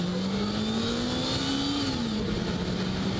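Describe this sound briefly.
Peugeot 206 engine accelerating, heard from a camera taped to its front bumper under heavy wind and road noise.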